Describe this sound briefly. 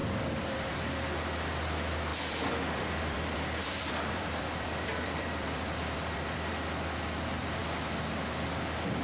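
Sawmill log infeed conveyor and step feeder running loudly and steadily, with a constant low hum and a faint high whine, as logs are carried through on chains and feed rolls.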